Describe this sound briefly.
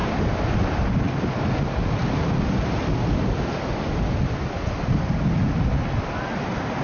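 Wind buffeting the microphone over surf washing onto the shore.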